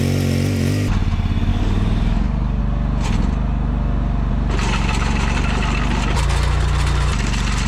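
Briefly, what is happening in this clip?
Ditch Witch trencher's engine running steadily.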